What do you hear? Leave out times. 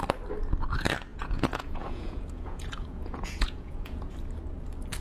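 A person biting, chewing and cracking the shell of a soy-marinated crab close to the microphone: irregular sharp crunches and cracks with chewing between them.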